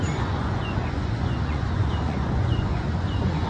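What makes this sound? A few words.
outdoor ambience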